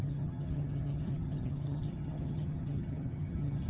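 Steady low rumble of running machinery, even and unbroken, with a faint hum in it and no distinct knocks or clicks.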